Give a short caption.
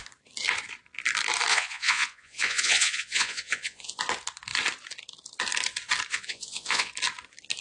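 Hands squeezing and pulling apart a lump of soap clay, which crackles and tears.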